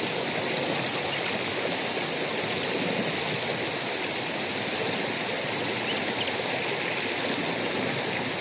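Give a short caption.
Shallow rocky stream running over stones and small riffles: a steady, even rush of water.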